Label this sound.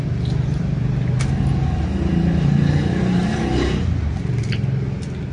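spoon on eggshell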